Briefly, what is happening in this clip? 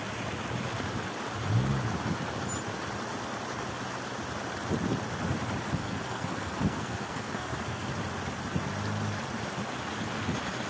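Off-road vehicle's engine running steadily over a constant rushing noise.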